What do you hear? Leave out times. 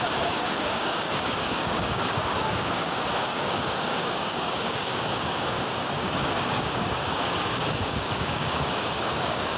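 Waterfall rushing steadily as white water pours into a rocky pool.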